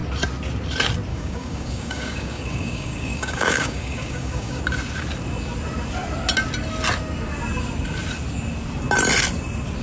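Several sharp clinks and knocks of hard objects being handled, the loudest about three and a half seconds in and a double knock near the end, over a faint steady background.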